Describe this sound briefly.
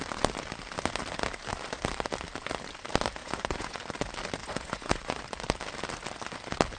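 Steady heavy rain pattering on the canvas of a Polish poncho tent (lavvu), with a dense run of sharp individual drop hits.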